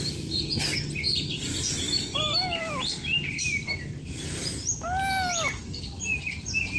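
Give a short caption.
Black-and-white kitten meowing over and over.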